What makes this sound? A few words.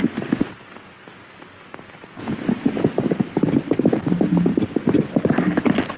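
horse hooves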